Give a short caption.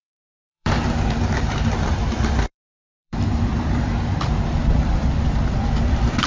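Skateboard wheels rolling over stone paving with a steady low rumble, broken by a string of sharp cracks and slaps as the board is popped and slams down on attempts to clear the gap.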